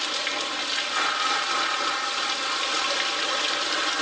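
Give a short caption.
Hose spray nozzle jetting water into the cabinet of a Maxi 310 refrigeration unit, a steady hiss with water splashing off the coils and frame as gunk and foam are washed out.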